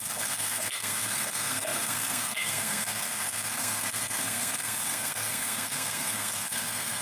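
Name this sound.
frying food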